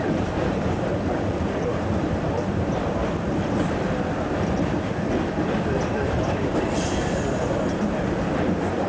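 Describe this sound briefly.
R68 subway train running at speed, heard from inside at the front window: a steady loud rumble of wheels on rails, with a few brief high squeals.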